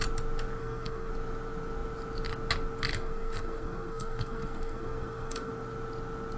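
Sparse small metal clicks and taps of tweezers against a lock plug and its follower as the pins are picked out, over a steady faint hum.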